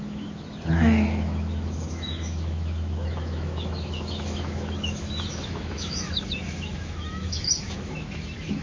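Young chickens peeping: many short, high chirps from several chicks, overlapping throughout, over a low steady hum that fades out near the end.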